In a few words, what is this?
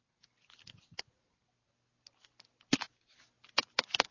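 clicks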